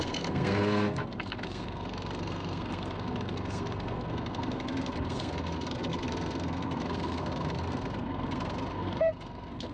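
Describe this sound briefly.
Fishing boat's engine running under wind and sea noise.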